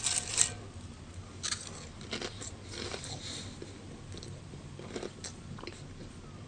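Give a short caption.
Close-up chewing of food, with wet mouth clicks and smacks.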